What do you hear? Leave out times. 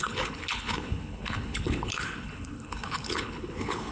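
Close-miked chewing of chewy Korean pressed meat (pyeonyuk), with dense, irregular wet mouth clicks and crunches.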